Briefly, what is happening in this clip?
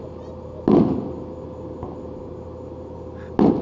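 Aerial firework shells bursting one at a time.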